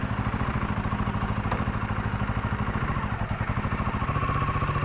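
Royal Enfield Himalayan 450's single-cylinder engine running at idle with a steady pulsing beat; its note drops slightly about three seconds in.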